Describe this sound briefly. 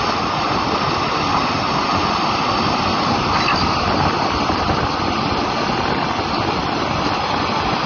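Caterpillar 320D hydraulic excavator's diesel engine running under load as it digs a pile of dirt, with a few sharp knocks from the working machine.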